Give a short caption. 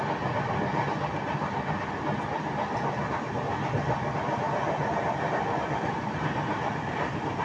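Express passenger train running at speed, heard from inside the coach: the steady rolling noise of wheels on the track.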